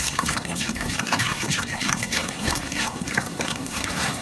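Wire whisk stirring milk into a flour-and-butter roux in a stainless steel saucepan, making béchamel sauce: liquid sloshing with many quick, irregular clicks of the wires against the pan.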